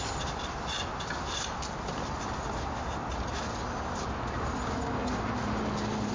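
A cloth rubbed over a pine toolbox end and a freshly glued dowel peg, wiping off glue squeeze-out, with a few short scratchy strokes. A low steady hum comes in about four and a half seconds in.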